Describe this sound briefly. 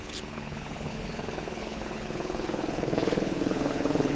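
Helicopter flying low overhead.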